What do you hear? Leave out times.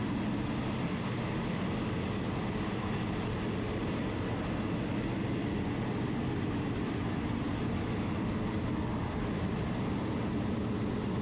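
Passenger railway carriage running at about 82 km/h, heard from inside: a steady rumble of wheels on rail and the moving coach.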